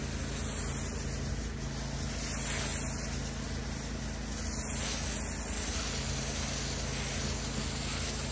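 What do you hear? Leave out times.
A pressure washer's high-pressure water jet hissing and spattering steadily against brick steps, over the steady hum of the machine running.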